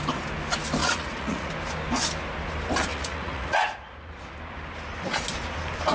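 Small dog barking in short, sharp yaps at a sheep while playing, about six barks with the loudest about four seconds in, over a steady low hum.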